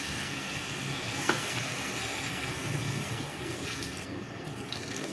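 Water pouring steadily from a bowl into a steel pressure cooker onto fried moong dal, rice and vegetables: the water for the khichdi going in before it is cooked under pressure.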